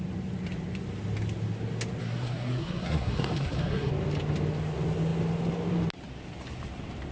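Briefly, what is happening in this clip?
Car engine and road noise heard from inside the cabin while driving, a steady hum with the engine note climbing in pitch a few times as the car accelerates. The sound changes abruptly a few times as the clips cut.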